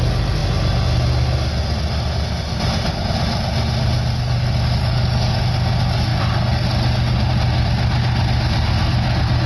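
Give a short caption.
BNSF freight train passing.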